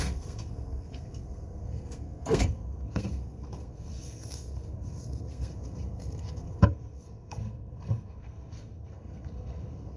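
Steady low hum and rumble inside a KTX train carriage, broken by a few sharp knocks and thuds, the loudest about six and a half seconds in.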